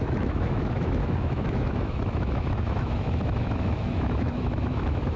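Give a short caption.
Škoda Fabia's 1.4-litre 16-valve four-cylinder engine running hard at speed, heard on board with wind and road noise. The engine note rises and falls.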